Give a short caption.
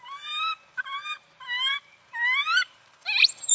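Infant macaque calling over and over: short rising squeals in runs of three or four, broken by a few higher shrill screams.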